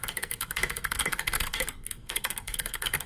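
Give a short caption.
Steady, fast typing on clicky mechanical keyboards, a dense stream of sharp key clicks.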